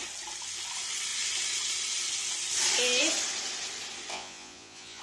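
Water poured from a steel mug into a pot of hot oil, fried chana dal and minced chicken, sizzling on contact. The hiss swells to its loudest about three seconds in, then dies down as the pot cools.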